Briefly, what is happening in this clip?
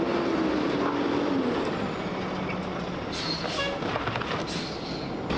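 Diesel refuse truck engine running as the truck drives up and turns, its pitch rising and falling with the throttle over a steady low hum.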